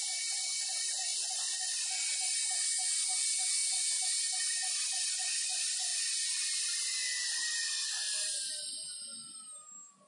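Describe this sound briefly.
Automatic drilling machine running, drilling holes in a metal roller-brush tube: a steady high spindle whine over loud hiss.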